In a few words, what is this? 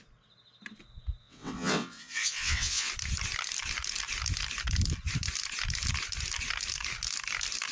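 spray can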